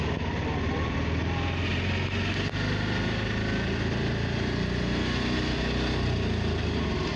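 A small vehicle engine running steadily, with street noise around it and a couple of brief clicks.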